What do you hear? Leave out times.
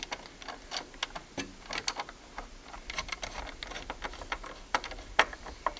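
Screwdriver turning small machine screws into a CPU cooler's mounting bars on a motherboard.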